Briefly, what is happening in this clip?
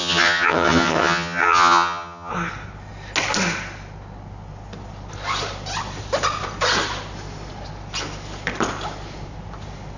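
Two grapplers working on a foam mat: bodies thumping and scuffing on the mat, with short vocal grunts and breaths from the fighters in several bursts.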